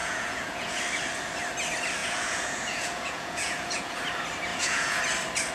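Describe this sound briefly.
A flock of birds perched on overhead wires calling constantly, with many short overlapping calls. Under the calls is a steady two-tone electrical hum.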